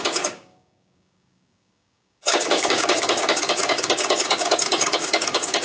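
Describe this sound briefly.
HP 7475A pen plotter drawing its demonstration plot: its pen and paper drive motors make a rapid ticking clatter as the pen moves.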